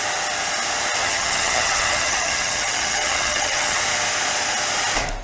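Hot-air blower running steadily with an even blowing hiss, warming the adhesive under an iPad Air's glass digitizer to loosen it; it switches off near the end.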